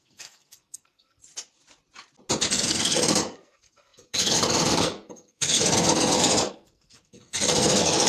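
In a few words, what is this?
hammer and chisel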